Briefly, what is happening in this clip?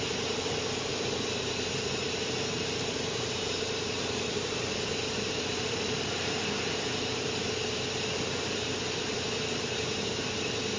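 Hurco VMX30U five-axis machining center at work.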